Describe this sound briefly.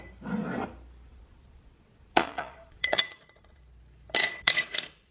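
Glassware clinking as a drinking glass is taken out and set down.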